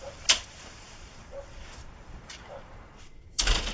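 A door shutting: a sharp click about half a second in, then a heavy thud near the end.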